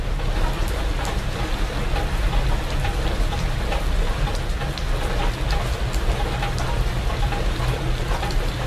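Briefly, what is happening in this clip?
Steady rain falling on leafy shrubs: a continuous patter with single drops ticking now and then, and a low rumble underneath.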